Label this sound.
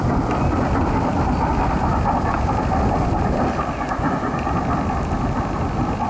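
steam train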